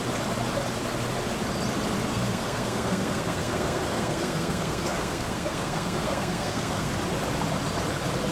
Wedgewood St, Burnaby, BC, Canada - Early July morning. A bird, some planes, and a dog.